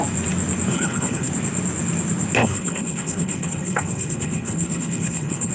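Cricket chirping steadily, a high trill pulsing several times a second, over a faint low hum. A single sharp click sounds about two and a half seconds in.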